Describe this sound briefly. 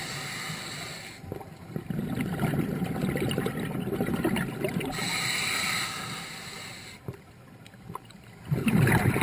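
Scuba diver breathing through a regulator underwater: each exhalation is a burst of bubbling, and between them the inhalations hiss through the demand valve, about six breaths at a slow, even pace.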